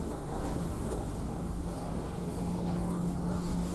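Steady low drone of a ferry's engines heard inside the passenger cabin, with a constant hum.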